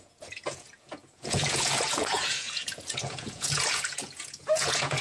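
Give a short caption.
Water splashing and sloshing in a plastic tub as a monitor lizard thrashes with a rat in its jaws, in several irregular bursts with dripping between them.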